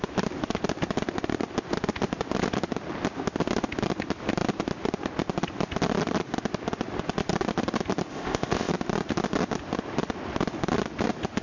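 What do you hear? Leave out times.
Aerial fireworks display: a dense, near-continuous barrage of shell bursts and crackling.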